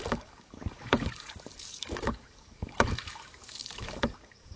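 Scattered soft knocks and rubbing from an inflatable PVC boat, about half a dozen at uneven intervals over a faint hiss.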